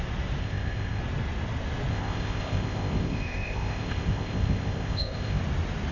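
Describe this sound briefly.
Street traffic with a steady low rumble and car horns honking several times.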